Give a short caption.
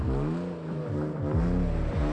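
A drift car's engine held at high revs, its note climbing slowly.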